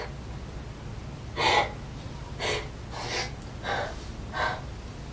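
A woman gasping for breath, about five sharp gasps roughly two-thirds of a second apart, the first of them the loudest, over a low steady hum.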